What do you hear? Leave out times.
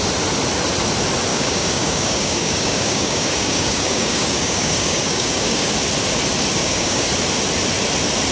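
Mountain stream rushing over rocks and down small cascades: a steady, even rush of water.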